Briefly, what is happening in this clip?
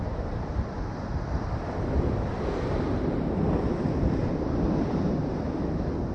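Sea waves breaking and washing over shore rocks in a steady surging roar that swells and eases, with wind buffeting the microphone.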